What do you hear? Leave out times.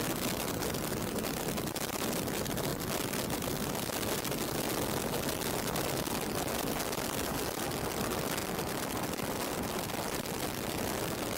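Loud, steady drone of an aircraft in flight, with wind rushing over the microphone.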